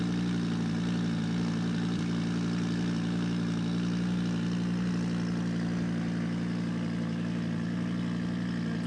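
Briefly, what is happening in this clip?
Audi Sport quattro S1 Group B rally car's engine idling.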